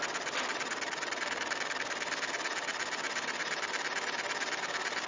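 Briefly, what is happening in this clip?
Fiber laser marking machine engraving an MDF bowl: a steady mechanical buzz with a fast, regular pulsing.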